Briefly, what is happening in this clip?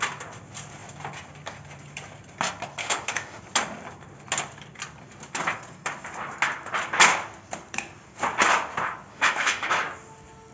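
Compound-action tin snips (aviation-style metal sheet cutter) cutting through thin galvanized steel sheet: a long run of crunching and crackling as the blades shear the metal.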